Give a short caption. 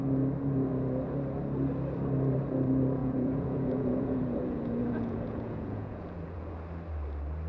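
Off-road 4x4's engine working hard as it pulls out of a muddy water splash.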